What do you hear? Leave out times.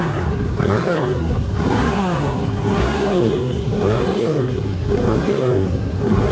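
Ducati TT1's 750 cc air-cooled two-valve desmodromic V-twin (the Pantah engine), just started.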